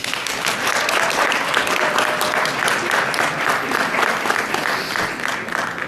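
Audience applauding, with one pair of hands close by clapping steadily about three times a second over the scattered clapping of the crowd; the applause thins out near the end.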